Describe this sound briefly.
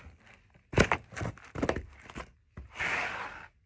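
Cardboard shoe boxes being stamped on and crushed flat under sneakers: a series of crunches, thuds and tearing cardboard.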